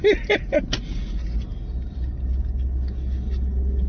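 Steady low hum of a car idling, heard from inside the cabin. In the first second there are a few brief sounds from a man's voice and a click.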